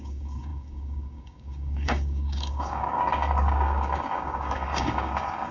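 Radiator drain on a Honda CR-V being opened by hand, with a sharp click a little after one and a half seconds in. From about two and a half seconds in, coolant starts to run out steadily, splashing into a drain pan below.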